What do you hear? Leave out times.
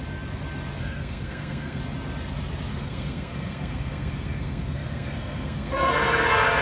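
Diesel freight locomotives approaching, a low rumble that slowly grows louder.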